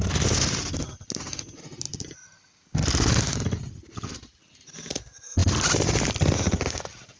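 A trampoline being jumped on: three loud bursts of thumping, each starting suddenly and dying away over a second or two.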